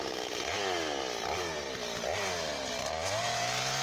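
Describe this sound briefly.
Two-stroke chainsaw carving into wood.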